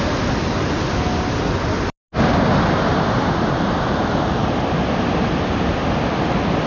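Steady rush of a fast mountain river running over boulders in white water. The sound cuts out completely for a moment about two seconds in, then the rushing water comes back slightly louder.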